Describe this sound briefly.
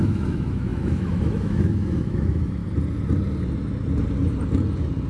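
Police touring motorcycles riding slowly past, their engines running with a steady low-pitched sound.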